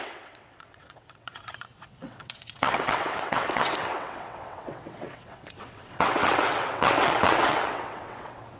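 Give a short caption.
Semi-automatic pistol firing a timed string of shots.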